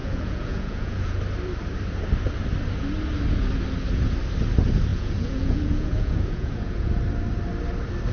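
Street background noise: a steady low rumble of traffic on the road.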